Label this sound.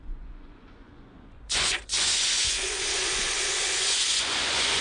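water spray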